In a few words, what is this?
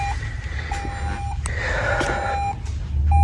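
car warning chime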